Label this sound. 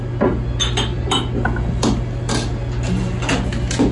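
cutlery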